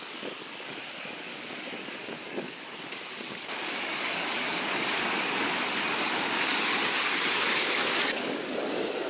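Sea surf washing in over the shallows at the water's edge: a steady rushing hiss that swells as a wave runs up around the feet, then drops off suddenly near the end.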